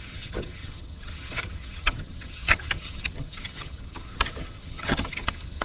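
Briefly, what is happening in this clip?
Paper backing crackling and rustling in short, irregular clicks as it is peeled off a large vinyl decal by hand, over a steady high insect chirring.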